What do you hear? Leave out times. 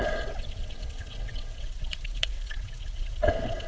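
Underwater recording.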